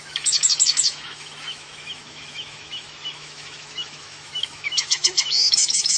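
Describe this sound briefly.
American avocets calling.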